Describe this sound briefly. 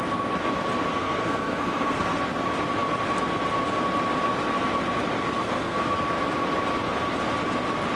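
Cabin noise of the Shanghai Maglev train accelerating from about 400 km/h to its top speed of 431 km/h: a steady, even rush with a thin whine held on one pitch.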